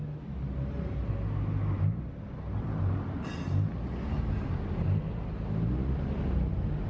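Honda Brio's exhaust running through an aftermarket bass-tuned NDK DK-03v3 muffler, the engine's note rising and falling as it is revved. A brief high-pitched sound comes about three seconds in.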